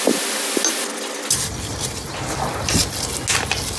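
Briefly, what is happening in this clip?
Old paint being scrubbed and scraped off a vintage coin bank part by hand.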